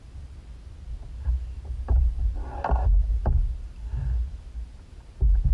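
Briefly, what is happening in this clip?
Water lapping and splashing against the hull of a fishing kayak, with a low rumble and several sharp knocks on the boat.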